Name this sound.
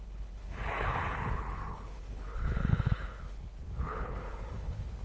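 breathing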